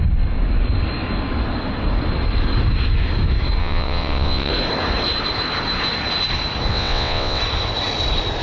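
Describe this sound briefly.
Boeing 727-200 jet airliner on landing approach.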